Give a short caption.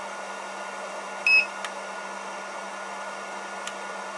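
Hobby LiPo charger's cooling fan running steadily while it discharges a battery.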